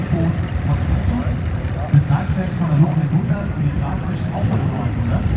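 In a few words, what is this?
model airplane engine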